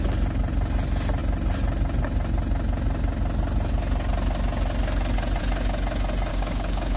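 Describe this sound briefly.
Fiat Ducato's 2.5-litre four-cylinder turbodiesel engine idling steadily.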